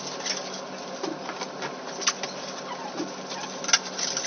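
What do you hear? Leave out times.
Plastic bags and packing materials rustling and crinkling as belongings are handled and packed, in irregular bursts of crackles and clicks.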